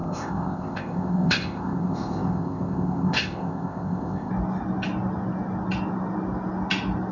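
Scattered light clicks and taps, about a dozen at uneven intervals, from parts and tools being handled, over a steady low hum.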